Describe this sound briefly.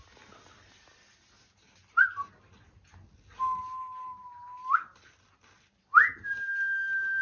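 Pug puppy whining.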